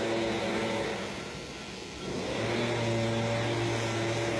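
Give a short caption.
Electric horse clippers running with a steady motor hum as they clip a horse's coat.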